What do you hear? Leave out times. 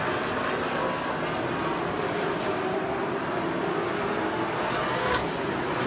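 A pack of late model stock cars racing, their V8 engines running loud throughout. Engine pitch rises and falls again and again as the cars pass close by and brake and accelerate through the turns.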